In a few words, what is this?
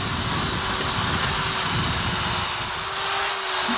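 drill mixer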